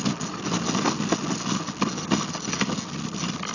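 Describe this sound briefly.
Continuous rattling and rumbling of a bicycle being ridden, with dense irregular clatter.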